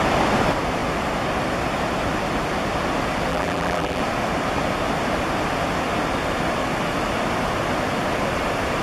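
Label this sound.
background noise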